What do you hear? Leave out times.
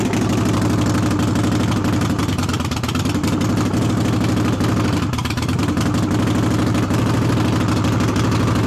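Harley-Davidson Sportster's V-twin engine running at idle with a loud rattle, like a freight train, dipping slightly in level a couple of times.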